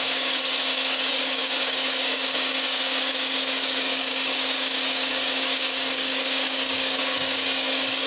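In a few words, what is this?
blender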